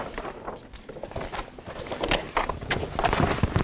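Light footsteps on a stage floor with rustling and soft knocks of a large card pasta-box costume being handled and fitted over a man, getting busier and louder in the last second.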